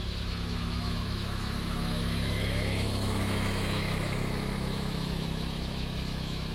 Small village .Traffic Sound, Birdsong
5 September 2014, 18:08